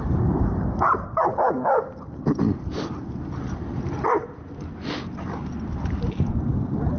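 A young female German Shepherd barking: four quick barks about half a second in, then one more a few seconds later. The barking is her demand to be let into the other dogs' play.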